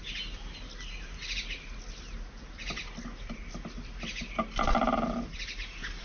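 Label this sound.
songbirds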